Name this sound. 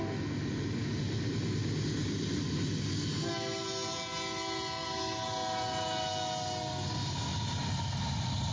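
freight train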